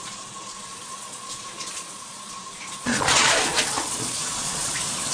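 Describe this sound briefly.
A shower running.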